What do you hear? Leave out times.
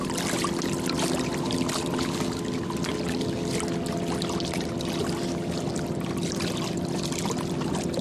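Small river waves lapping and splashing against a muddy bank, over a steady low drone.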